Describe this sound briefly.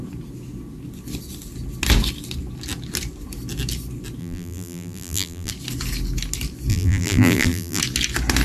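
Scattered faint clicks and knocks of hard plastic as a Transformers figure's chest halves are handled and worked apart after unscrewing.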